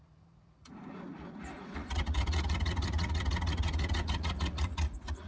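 Early-1960s Dynahoe backhoe engine being cranked by its starter from a remote starter button: a click about half a second in, a whir, then loud fast, even turning-over for about three seconds before it falls to a lower steady hum near the end. Afterwards the man says the starter is not engaging.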